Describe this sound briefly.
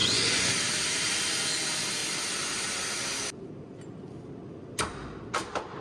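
Angle grinder cutting steel at a trailer's axle mount.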